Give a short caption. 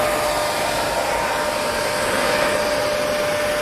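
Parlux 3500 hair dryer running continuously: a steady rush of blown air with a faint constant whine underneath.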